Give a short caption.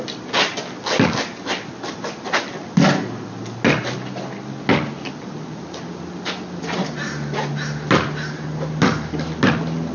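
Basketball play: a series of sharp thuds from a ball bouncing on pavement and striking the backboard and rim.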